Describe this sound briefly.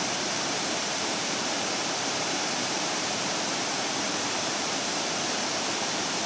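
Sai Yok Yai Waterfall's wide cascade pouring over rock ledges into the river.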